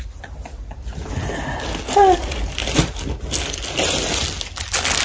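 Plastic packaging crinkling as it is handled, faint at first and growing louder over the last couple of seconds.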